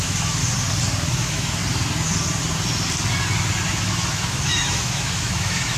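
Steady low rumble with hiss, the outdoor background of a field recording, cutting in after a brief silence at the very start. A few faint, short high chirps come in from about four and a half seconds in.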